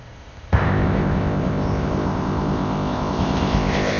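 Steady rushing noise of road traffic, heaviest in the low end, starting abruptly about a second in and slowly growing louder.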